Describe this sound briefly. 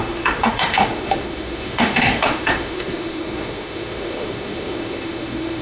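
Kitchen utensils clinking against cookware, as when stirring or scooping food in a pan or bowl.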